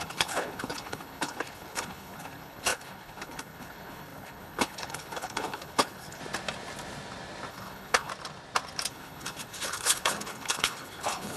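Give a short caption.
Small, irregular clicks and light rattles of wire connectors being worked off a dryer's door switch and light socket while the plastic front bulkhead is handled.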